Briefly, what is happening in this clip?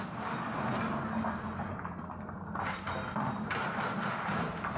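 Tracked excavator's diesel engine running steadily, with frequent metallic clanks and knocks from the working machine.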